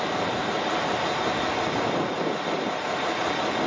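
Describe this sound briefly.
A KiHa 281 series diesel train idling: a steady engine hum with a constant higher whine.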